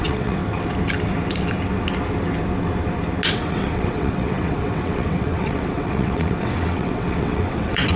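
A spoon scooping butter sauce and onions out of a glass bowl, with faint wet squishing and a few small clicks. One sharp clink of the spoon against the glass comes about three seconds in.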